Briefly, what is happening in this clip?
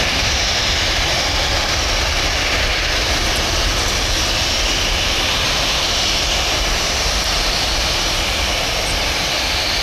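Jet engines of a Boeing 737-700, CFM56-7B turbofans, running at takeoff thrust: a deep, steady rumble with a broad hiss.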